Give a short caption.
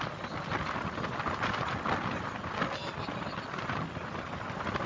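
Steady rush of wind buffeting the microphone mixed with a vehicle's engine and tyre noise, as heard from a vehicle driving over sand.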